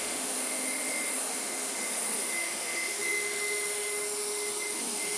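Upright carpet cleaner running steadily on a rinse pass over a rug: a constant motor and suction whine with a steady high tone.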